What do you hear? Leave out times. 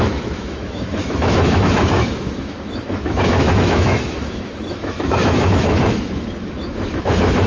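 Freight train cars rolling past, their steel wheels clattering over the rail joints.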